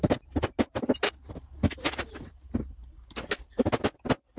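Hammer striking a steel pin punch, driving the greased cross pin that locks the new drive gear onto the slide-out motor's shaft. About a dozen sharp metal taps at an uneven pace, a few with a brief high ring.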